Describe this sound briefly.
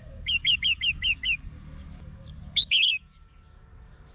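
Red-whiskered bulbul calling.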